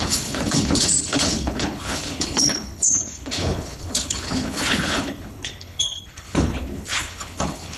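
Cement sheets leaning against a wall being handled and shifted: irregular knocks and scrapes with a few short high squeaks, the loudest squeaks about three seconds in, along with footsteps and a tool belt rattling.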